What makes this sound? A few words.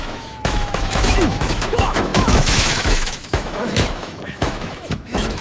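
explosion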